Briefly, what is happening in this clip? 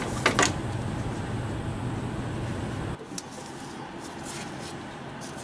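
Scattered clicks, knocks and metal clinks of a socket wrench and hands working a serpentine belt back onto the engine pulleys and tensioner.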